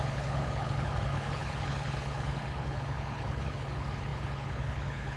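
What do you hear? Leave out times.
A steady low engine drone with a faint steady high tone above it, unchanging throughout.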